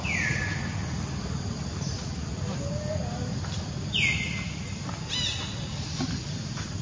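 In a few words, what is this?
animal call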